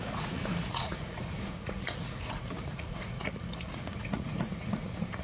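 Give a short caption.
Two people biting into slices of pizza and chewing them, heard as faint, scattered mouth clicks.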